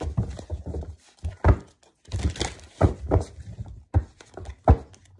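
Tarot deck being handled and shuffled on a table: irregular thunks and knocks with brief rustling, the loudest knocks about one and a half, two and a half and four and a half seconds in.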